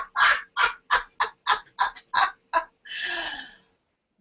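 A person laughing: a quick run of about a dozen short bursts of laughter, about four a second and growing weaker, ending in a long breathy wheeze about three seconds in.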